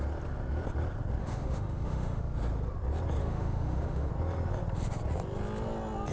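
Motorcycle engine running as the bike is ridden over a rough off-road track, with frequent knocks and rattles from the bumpy ground.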